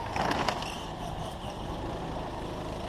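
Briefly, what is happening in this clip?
Go-kart engine heard from the driver's seat, its pitch repeatedly rising and falling as the kart accelerates down the straights and lifts for the corners.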